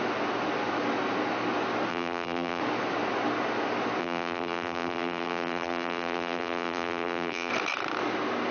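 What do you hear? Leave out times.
Steady low background hum.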